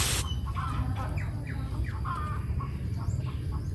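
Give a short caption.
Handheld pump pressure sprayer hissing as it sprays water onto a potted plant and its soil, in three bursts.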